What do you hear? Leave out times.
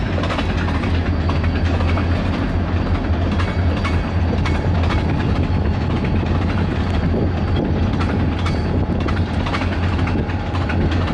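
Long freight train of tank cars rolling past, its steel wheels clicking over the rail joints.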